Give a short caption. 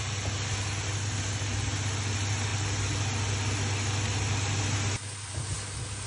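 Brussels sprouts, kale and other vegetables sizzling and steaming in a non-stick frying pan over a steady low hum.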